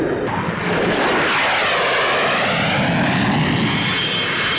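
English Electric P.1B jet fighter's Rolls-Royce Avon engines running loud as it flies past, a whine in the roar dipping in pitch and then rising again.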